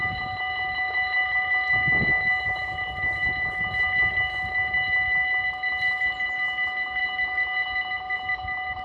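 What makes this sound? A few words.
crossing bell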